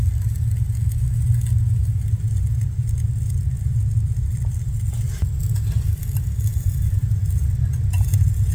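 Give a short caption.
Water sizzling inside a wet 2003 Ford F-150 GEM (body control module) behind the interior fuse box: water shorting across its circuits, which is energising them with the key out. A steady low rumble runs underneath.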